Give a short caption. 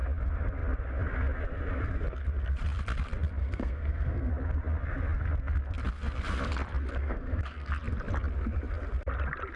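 Surf and rushing water heard through a board-mounted GoPro Hero 3's waterproof housing: a steady, muffled low rumble, with short splashes and wind buffeting on the microphone.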